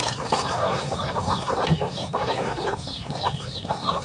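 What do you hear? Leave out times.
Chickens clucking steadily as a flock, with many short calls one after another. Hands rustle through a moist mash of sprouted grain and rice in a plastic basin.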